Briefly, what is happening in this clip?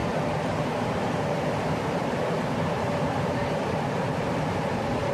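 Cabin noise inside a Montreal Métro Azur (MPM-10) rubber-tyred train running through the tunnel.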